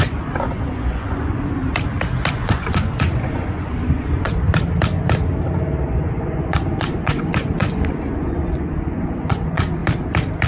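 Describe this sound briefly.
A wooden baton striking the spine of a knife, driving the blade through a branch laid on a log.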